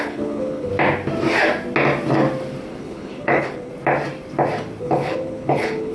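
Kitchen knife dicing a boiled potato on a wooden cutting board: about a dozen knocks of the blade on the board, roughly two a second, with a short pause midway.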